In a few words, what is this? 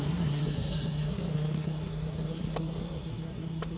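vehicle engine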